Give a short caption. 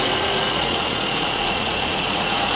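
Electric power drill running under load, drilling through the VW T6 van's steel roof panel, with a steady high whine.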